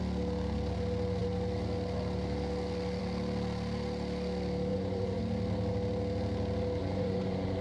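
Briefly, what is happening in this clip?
Loudspeaker driven hard with low-frequency tones, making a steady buzzing hum, with a cornflour-and-water slurry jumping on its cone.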